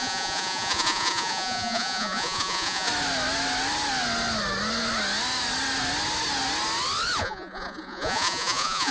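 FPV quadcopter's electric motors and propellers whining loudly as heard on the onboard camera, the pitch rising and falling with the throttle. Near the end the throttle drops off for under a second, the whine sinking and quieting before it spools back up.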